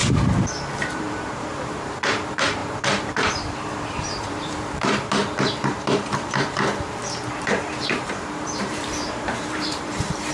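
Sharp knocks of the printer's plastic ink tank unit against a wooden tabletop while it is handled and wiped with tissue. The knocks come in quick runs: about five around two and a half seconds in, a longer run of about eight a couple of seconds later, then two more.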